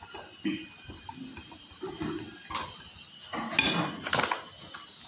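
Hand rubbing and mixing semolina in a large glass bowl, with soft gritty rustling. There are louder knocks and clinks against the glass about three and a half seconds in and again just before the end.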